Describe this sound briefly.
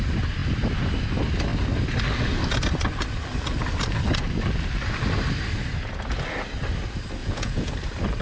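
Downhill mountain bike descending a hard-packed dirt trail at speed: wind buffeting the camera microphone as a steady low rumble, tyres rolling and skidding over dirt, and frequent rattles and clanks from the bike over bumps.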